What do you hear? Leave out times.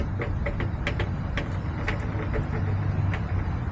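Chickens pecking, giving sharp, irregular taps that often come in quick clusters, over a steady low rumble.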